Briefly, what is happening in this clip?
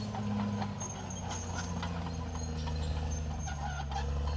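Caterpillar D6R XL bulldozer's six-cylinder diesel engine running steadily under load as the crawler moves forward, with clanks and knocks from its steel tracks over it.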